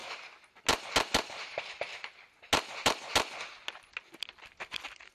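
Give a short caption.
A semi-automatic pistol with a red-dot sight fired in quick strings of two or three shots.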